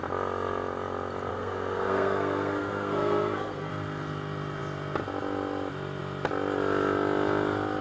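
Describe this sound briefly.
Sport motorcycle engine heard from the rider's seat, climbing in pitch under throttle and dropping back sharply several times as the rider shifts or eases off.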